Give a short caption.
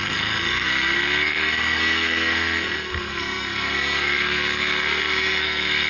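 Volkswagen Baja Bug's engine revving hard as it struggles for traction in slippery mud.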